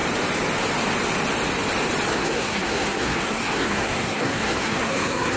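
Heavy rain falling steadily on a wet paved alley, an even hiss of rain, with the sound dropping out for an instant near the end.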